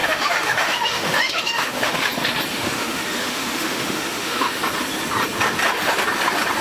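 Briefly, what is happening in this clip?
JR East E233-series electric train running, heard from the driver's cab: steady rolling noise of wheels on rail with a few clicks over rail joints.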